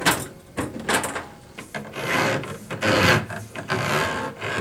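Dishwasher drain hose being pulled through a hole in the wooden cabinet wall, rubbing and scraping against the edge in four strokes of about half a second each. A few light knocks come first.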